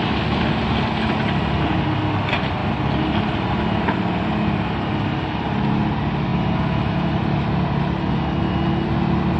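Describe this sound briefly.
Diesel engines of a Liebherr wheeled excavator and a tipper truck running steadily.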